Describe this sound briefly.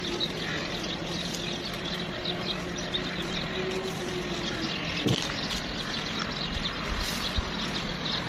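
Outdoor ambience with birds chirping, a few sharp light clicks and taps from handling a wire clothes hanger.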